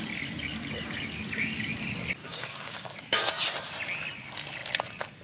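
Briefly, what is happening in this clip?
A slotted metal spatula scraping and clinking against a metal wok while stir-frying crabs with chillies and green onions.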